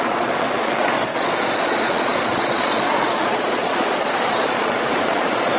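A high, buzzing animal call: a trill lasting about three and a half seconds, broken twice, starting about a second in. Two brief, higher chirps come at the start and near the end, over a steady hiss of open-air ambience.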